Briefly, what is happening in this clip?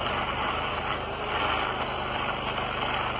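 Angle grinder with a cutting disc cutting through steel on an excavator arm: the motor runs steadily.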